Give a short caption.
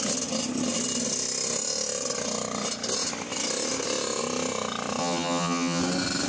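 Yamaha YZ85 two-stroke dirt bike engines revving as the bikes pull away.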